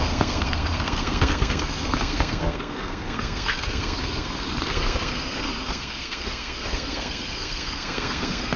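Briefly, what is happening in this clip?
Canyon Strive enduro mountain bike rolling fast down a dirt forest trail: steady noise of the tyres on dirt with occasional sharp knocks.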